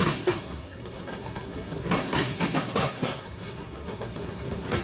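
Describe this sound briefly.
Freight train rolling slowly past.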